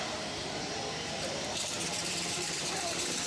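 Gas chainsaw running and revving, a haunted-attraction scare prop. Its rough engine buzz gets harsher about one and a half seconds in, with voices alongside.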